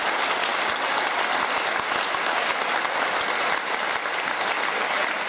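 Large audience applauding steadily after a speech closes; the sound cuts off suddenly near the end.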